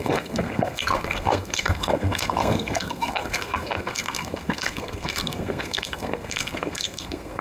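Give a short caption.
Close-miked crunching and chewing of crispy boneless fried chicken, with frequent sharp crunches throughout.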